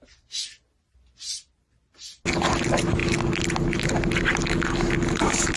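Cat's claws scratching a wooden door in short strokes, about one a second. About two seconds in, it switches to a loud close-up crackle full of clicks as a kitten licks and bites a lemon slice. Near the end this gives way to a steady hum.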